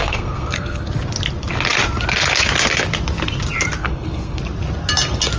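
Plastic chocolate wrappers crinkling and rustling as a hand picks a packet out of a pile, in short crackly bursts, loudest about two to three seconds in.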